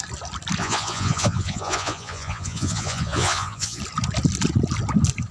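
Seawater splashing and trickling in a quick, irregular run of small splashes.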